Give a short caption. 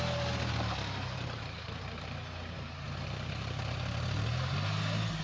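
Diesel tractor engine running steadily under load while pulling a rotavator through wet soil, with the rushing noise of the tiller working.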